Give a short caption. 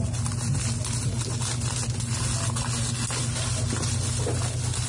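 Plastic bubble wrap and packing tape crinkling and tearing as a parcel is cut open with scissors and pulled apart, with irregular crackles and snips over a steady low hum.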